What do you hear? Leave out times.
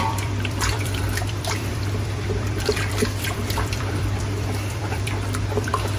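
Red wine bubbling at the boil in an Instant Pot's stainless steel inner pot, with a wooden spatula stirring and scraping across the bottom to deglaze it while the alcohol boils off. The bubbling and scraping come as many small irregular ticks and crackles over a steady low hum.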